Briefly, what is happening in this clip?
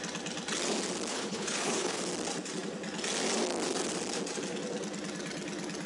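A 2005 Honda VTX1300C's carbureted V-twin idles steadily through a loud aftermarket exhaust.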